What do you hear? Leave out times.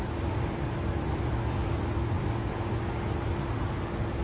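Steady low rumble of street traffic, with a constant mid-pitched hum under it.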